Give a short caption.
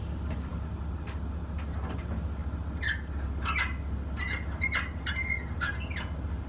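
Truck engine idling with a steady low rumble.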